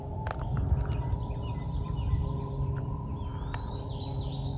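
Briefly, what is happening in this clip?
A faint, distant emergency siren wailing slowly.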